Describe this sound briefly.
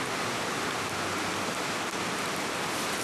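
Wood campfire crackling and popping over a steady rushing hiss.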